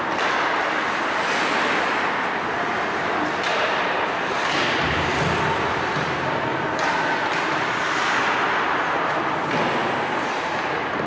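Ice hockey rink sound: skate blades scraping the ice in repeated hissing strokes over a steady noise from the arena hall, with a dull thud about five seconds in.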